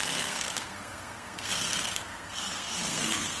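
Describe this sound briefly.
A cordless DeWalt drill drives a soft rubber wheel against a concrete floor to spin a mechanics creeper around. It starts with a few short bursts.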